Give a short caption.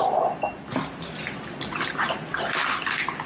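Porcelain dishes being unpacked and set down on a counter.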